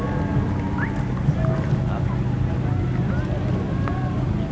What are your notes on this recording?
Le passage des 2500 engagés des 10km du lac, course à pied organisée par l'ASA Aix-les-bains depuis de nombreuses années. à 1000m du départ.